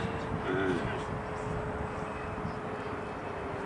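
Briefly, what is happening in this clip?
A 90mm electric ducted fan on a model jet runs throttled back on landing approach.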